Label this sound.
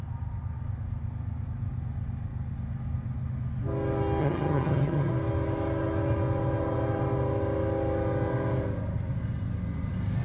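train horn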